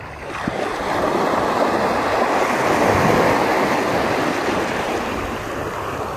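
Small surf washing in over the shallows, a wave's rush swelling about half a second in and slowly ebbing away.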